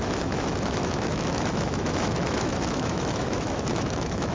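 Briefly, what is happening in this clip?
Wind rushing over the microphone and road noise from a vehicle moving at highway speed. The noise is steady and swells to a brighter rush a few times.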